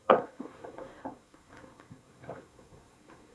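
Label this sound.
plastic bag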